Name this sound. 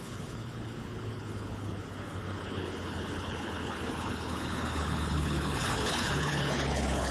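car engine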